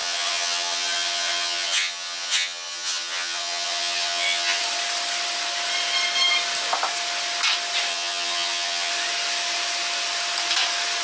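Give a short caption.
Pneumatic nail gun firing nails into the wooden roof frame: sharp single shots at irregular intervals, about fifteen in all, some in quick pairs. Under them is a steady hiss with a constant hum.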